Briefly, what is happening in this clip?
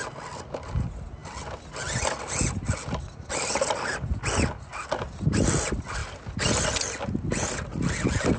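RC crawler's small electric motor and gearbox whining under throttle, first in short repeated bursts.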